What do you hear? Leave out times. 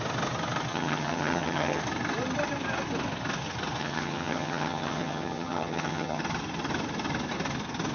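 A mobile crane's diesel engine running as it holds an overturned pickup truck up in its slings.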